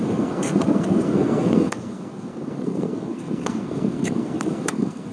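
Tennis ball being hit back and forth in a rally on a hard court: several sharp pops of racket strikes and ball bounces, unevenly spaced, over a steady low rush of wind noise on the microphone.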